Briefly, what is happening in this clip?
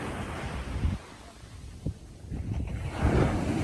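Small waves washing up on a sandy beach and running back.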